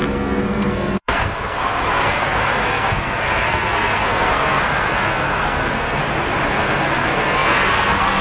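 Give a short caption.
A diesel locomotive engine running in the distance, a steady low drone.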